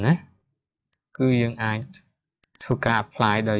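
A man speaking in Khmer in short phrases separated by brief pauses, with a few short clicks shortly before the last phrase.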